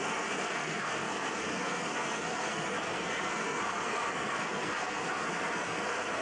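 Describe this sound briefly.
Railway train running on the track: a steady, even rumble and rush of wheel noise with no break.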